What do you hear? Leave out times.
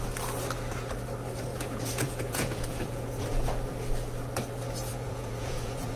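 Irregular light clicks and taps of plastic as a replacement HP Envy x360 15m laptop keyboard is handled, pressed and seated into the laptop's top case.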